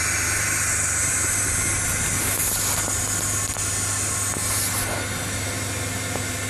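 Low steady electrical hum under a constant hiss, with a few faint clicks around the middle.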